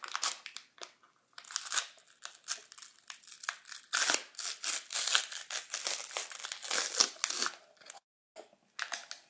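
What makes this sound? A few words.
packet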